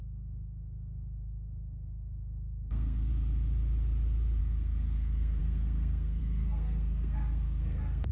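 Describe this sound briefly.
Subaru WRX's FA20DIT turbocharged flat-four, breathing through a straight-piped catback exhaust with no muffler, blipped over and over in free revs. Each rev rises sharply and drops back.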